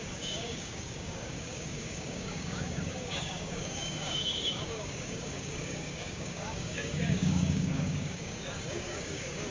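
Roadside street ambience: several people talking at once over passing traffic, with short vehicle horn toots. A louder low rumble, a vehicle passing close, comes about seven seconds in.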